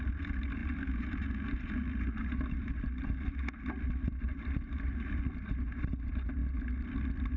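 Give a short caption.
Steady wind rush and low rumble on the camera of a mountain bike rolling over a gravel forest track, with tyre noise and small clicks and rattles from the bike.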